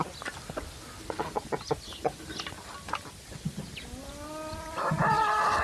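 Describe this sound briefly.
Chickens clucking with short calls and sharp clicks.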